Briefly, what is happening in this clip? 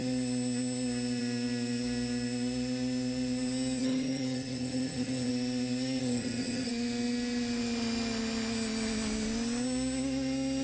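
Drone's electric motors and propellers whining steadily, heard close up from the onboard camera.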